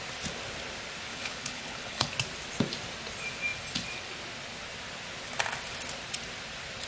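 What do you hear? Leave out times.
Pocket knife blade slicing small shavings from a piece of Eastern white pine: irregular short cuts and clicks over a faint steady hiss.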